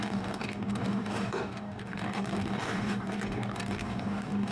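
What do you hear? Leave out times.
Wire whisk beating a thick batter in a glass bowl: quick, irregular strokes of the tines scraping and clicking against the glass.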